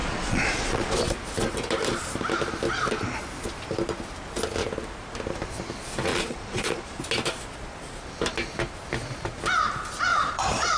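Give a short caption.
Black steel stovepipe sections and an elbow clinking and scraping as they are pushed together by hand, with sharp metal clicks throughout.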